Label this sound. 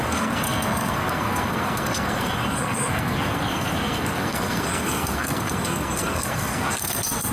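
outdoor ambience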